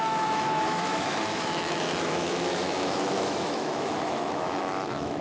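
A pack of 110cc racing motorcycles accelerating hard off the start line together, many engines revving high at once with their pitches overlapping and sliding.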